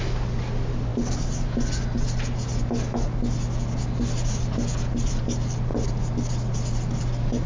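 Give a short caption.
Writing: a pen or marker making short, irregular scratches and taps, over a steady low hum.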